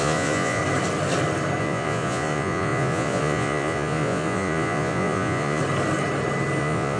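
Silvercrest Monsieur Cuisine Connect food processor blending at speed 5, puréeing cooked leek and salmon: a steady motor and blade noise with a thin high whine over it.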